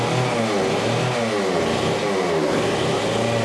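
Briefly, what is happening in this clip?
A motor running steadily.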